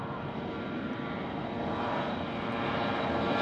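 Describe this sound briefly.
Beriev Be-200's two turbofan jet engines at high power as the amphibian skims the water and climbs away, growing steadily louder.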